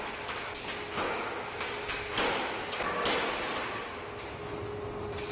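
Forging presses striking red-hot steel in a forge shop: a run of irregular heavy metallic bangs and clanks over a steady machinery hum.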